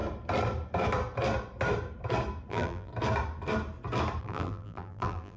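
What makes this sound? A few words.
can opener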